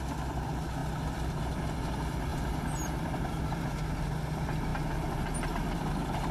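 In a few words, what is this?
diesel engine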